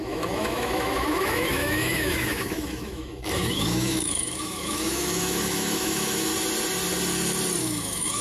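Electric drill running, its twist bit boring into a small metal part, the motor's whine rising and falling in pitch as the load changes. The sound breaks off sharply about a third of the way in and starts again.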